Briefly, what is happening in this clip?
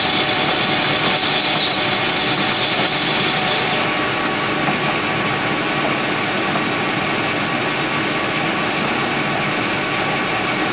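Metal lathe running, its spindle drive giving a steady whine, while a cutting tool turns down the outside of a brass sleeve.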